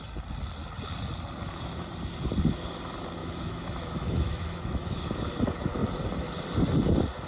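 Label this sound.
wind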